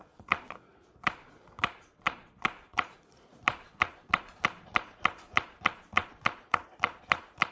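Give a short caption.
Kitchen knife slicing a zucchini finely on a cutting board.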